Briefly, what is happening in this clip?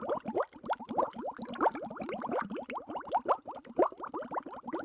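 Voices from a two-man podcast played back fast-forwarded: a dense, continuous chatter of short, quick pitch glides with no words to be made out.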